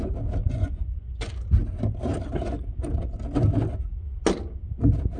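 A rusted sheet-metal strip along a van's lower side panel being pulled and worked loose by hand: irregular scraping, crackling and clicks of flaking rust and metal, with one sharp snap a little past the middle. The strip is coming away because it was never properly welded, only pulling away from its sealer.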